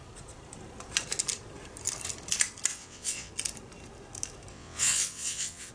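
Irregular light clicks and scrapes of an old crystal microphone's metal housing and loose parts being handled and worked back together, in small clusters about every second.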